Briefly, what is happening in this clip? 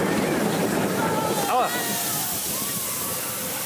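Mine-train roller coaster running along its track, heard from a car as a loud, steady rushing rumble.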